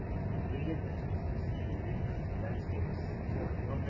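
Steady low rumble and hiss of a high-speed train heard from inside its passenger cabin while it runs at about 198 km/h.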